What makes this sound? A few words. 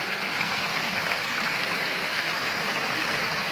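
stream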